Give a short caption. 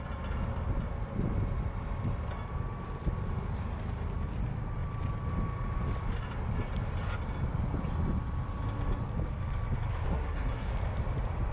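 Massey Ferguson 4707's 3.3-litre three-cylinder diesel engine running steadily under load as the tractor pulls a two-furrow reversible plough.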